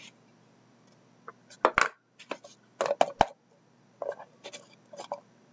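Hands opening a small lidded trading-card box and sliding out the card stack: a string of sharp clicks, taps and scrapes, the sharpest bunched about one and a half to three seconds in.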